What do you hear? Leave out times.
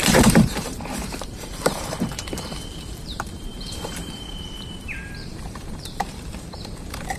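Water sloshing and several sharp splashes at the side of a small wooden boat as a caught toman (snakehead) is handled at the waterline.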